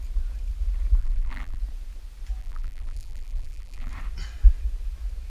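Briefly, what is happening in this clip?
Wind rumbling on a helmet-camera microphone, with a rock climber's short breaths and scattered scuffs of hands and shoes on sandstone.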